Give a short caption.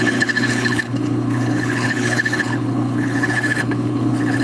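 Small benchtop metal lathe starting up and running steadily, spinning a steel ball stud in its chuck.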